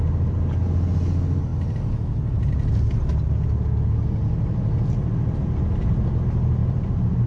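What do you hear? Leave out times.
A motor vehicle being driven along a road: a steady low engine and road rumble, with a few faint clicks or rattles.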